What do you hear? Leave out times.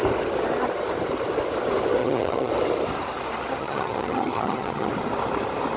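Steady running and road noise of a moving vehicle, with a few brief louder swells.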